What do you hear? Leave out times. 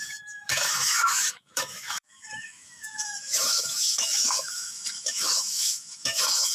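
Metal spatula stirring and scraping a thick semolina, milk and sugar mixture in a kadai, with irregular clinks and scrapes against the pan over a hiss of the mixture cooking as its liquid dries off.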